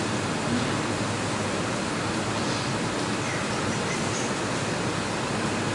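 Steady, even hiss of room tone, with no distinct sound event standing out.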